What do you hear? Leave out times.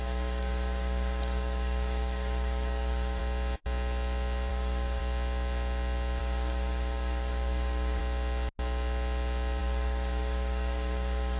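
Loud, steady electrical mains hum with a buzz of many evenly spaced overtones filling the audio feed.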